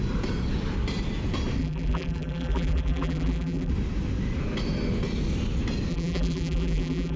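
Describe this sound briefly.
Freight train of covered hopper cars rolling through a road crossing: a loud, steady rumble of wheels on rail with irregular clicks and clacks as the wheels pass over rail joints and the crossing.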